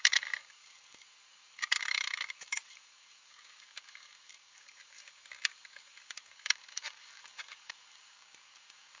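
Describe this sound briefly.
Handling noise from reassembling a stereo amplifier: irregular clicks, knocks and rustling as cables and the circuit board are fitted into the metal chassis on a wooden desk.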